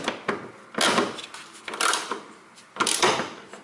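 Ratcheting torque wrench clicking in four short bursts, about one a second, as the rear stabilizer bar bushing bracket bolts are tightened.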